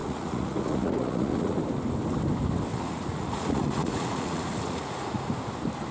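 Small waves washing and foaming over shoreline rocks, with a louder surge a little over three and a half seconds in, and wind rumbling on the microphone.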